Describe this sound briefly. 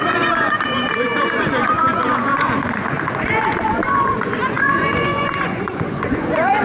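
Children's high voices calling and shouting during a youth football game, over background chatter from spectators, with scattered short knocks.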